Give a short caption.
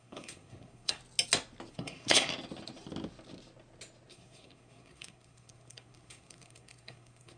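Small plastic pieces being prised and pulled by hand off a DJM-400 mixer's metal top plate: scattered light clicks and knocks.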